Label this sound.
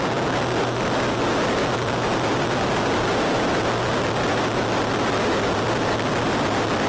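zipline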